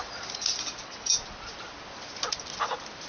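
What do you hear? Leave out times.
Sharp scissors snipping through a chicken's wing flight feathers.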